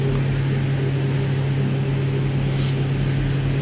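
Electric linear actuator motors of a MET LIFT UP medical bed running with a steady hum as the bed levels itself back to flat.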